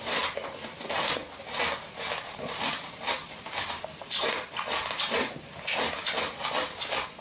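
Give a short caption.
Close-miked eating sounds: wet chewing, smacking and slurping of soft jelly, a quick run of squelches and clicks.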